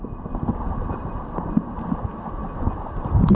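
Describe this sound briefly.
Stream water heard through a camera held underwater: a muffled, churning water noise with frequent clicks and knocks.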